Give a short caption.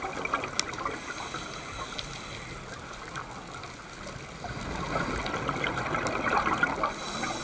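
A scuba diver breathing through a regulator, heard underwater.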